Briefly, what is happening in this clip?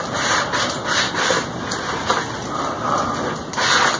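Thick, wet Satanite refractory cement being stirred and worked in a plastic bowl: a run of soft scraping, rubbing strokes, one after another, as the clumps are worked out of the paste.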